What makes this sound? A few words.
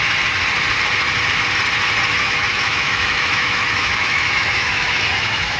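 lathe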